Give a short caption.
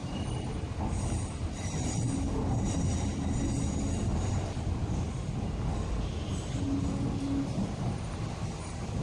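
Interior of a moving MTR East Rail Line R-train: a continuous low rumble of wheels on track.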